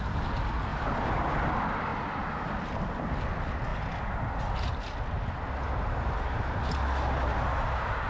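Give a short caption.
Wind rushing over a bike-mounted camera microphone while cycling along a road, with passing car traffic.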